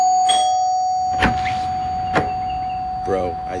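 A bell-like chime struck twice about half a second apart, the second note slightly lower, ringing on and slowly fading. Two sharp clicks come during the ring.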